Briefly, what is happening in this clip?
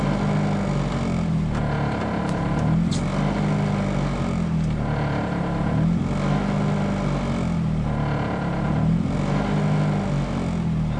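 Honda Civic rally car's engine running while the car stands still, heard from inside the cabin.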